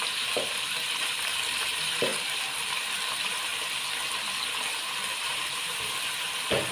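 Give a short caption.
Raw chicken and pork pieces sizzling in hot oil with sautéed onion and garlic: a steady frying hiss.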